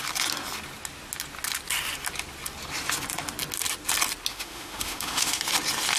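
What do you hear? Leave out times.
Brown paper package wrapped in clear tape being cut and torn open with a knife blade: irregular crinkling, crackling and tearing of the paper and tape.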